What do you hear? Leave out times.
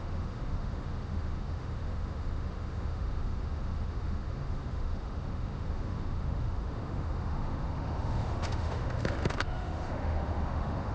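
Riding a Talaria Sting R MX4 electric dirt bike: a steady low rumble of wind and road noise.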